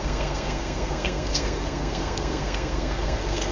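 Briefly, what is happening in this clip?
Scattered light clicks and taps of people eating by hand from plates, over a steady low hum.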